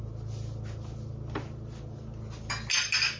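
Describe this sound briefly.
Ceramic espresso cups and saucers clinking against each other.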